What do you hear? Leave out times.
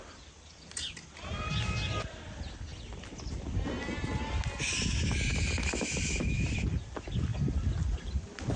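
Sardi sheep bleating again and again, in short rising-and-falling calls.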